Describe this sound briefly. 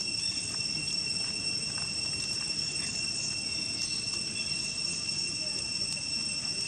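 Steady high-pitched insect chorus, an even, unchanging whine over a low rumble.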